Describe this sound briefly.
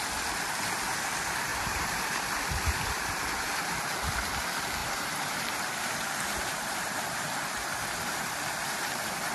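Small waterfall splashing into a shallow pool: a steady rush of falling water.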